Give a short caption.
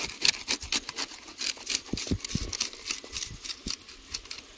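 A short-handled digging blade striking and scraping into hard, dry clay soil over and over in quick short strokes.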